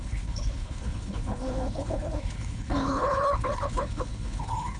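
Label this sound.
chicken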